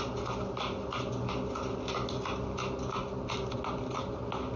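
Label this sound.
cat chewing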